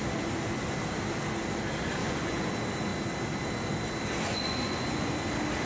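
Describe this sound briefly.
Steady din of steel-processing machinery on a factory floor.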